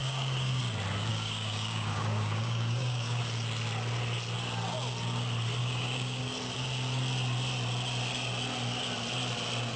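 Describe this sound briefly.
A John Deere pulling tractor's diesel engine running hard under load as it drags the pulling sled. The engine note is loud and steady with a high whine over it, and it drops in pitch a couple of times as the tractor slows.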